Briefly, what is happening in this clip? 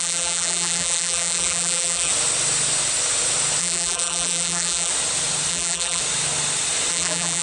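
Automatic vertical towel edge sewing machine running, its sewing heads stitching at speed.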